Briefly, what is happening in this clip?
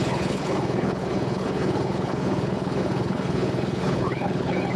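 Several gasoline lawn mower engines, walk-behind push mowers and riding mowers, running together in one steady drone.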